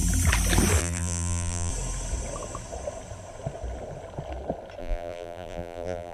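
Muffled water sloshing and bubbling with scattered small clicks, heard through a waterproof camera housing as it dips below the sea surface.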